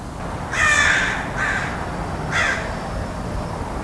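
Three faint, harsh bird calls like caws, the first the longest and loudest, about a second apart.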